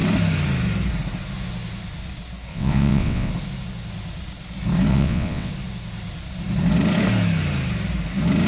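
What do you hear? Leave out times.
Mercedes-AMG 5.5-litre biturbo V8 of a G 63 revving in short throttle blips, heard from the driver's seat.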